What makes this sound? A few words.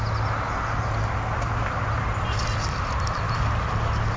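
footsteps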